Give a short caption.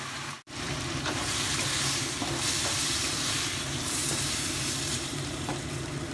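Silk squash (patola) and black fungus sizzling in hot oil in a wok as they are stir-fried with a wooden spatula.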